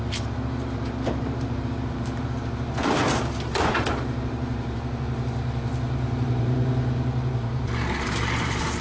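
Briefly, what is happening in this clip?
Rear-loader garbage truck's engine idling steadily, with scattered sharp knocks and clatters.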